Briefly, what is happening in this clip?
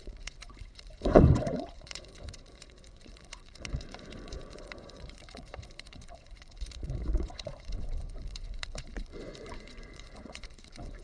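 Underwater sound heard through a GoPro's waterproof housing.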